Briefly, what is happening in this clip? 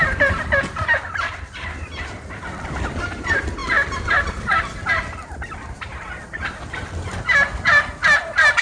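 A large flock of wild turkeys calling, many short calls overlapping all the time.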